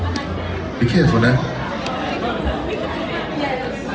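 Several people chatting in a large echoing hall, with one voice briefly louder about a second in.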